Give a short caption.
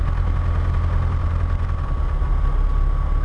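Diamond DA-20's four-cylinder piston engine and propeller running at low taxi power, heard as a steady low drone inside the cockpit.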